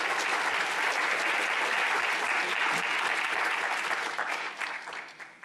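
Audience applauding after a talk, starting at once, holding for about five seconds, then fading out.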